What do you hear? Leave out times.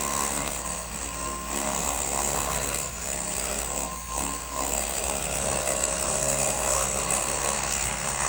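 Mast Archer rotary tattoo pen machine running with a ballpoint pen cartridge as it draws lines on paper.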